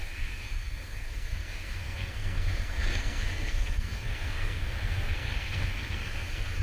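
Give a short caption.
Wind buffeting the microphone while riding downhill on a snowboard or skis, a steady low rumble, with the hiss and scrape of edges sliding over packed, groomed snow that swells and fades with the turns.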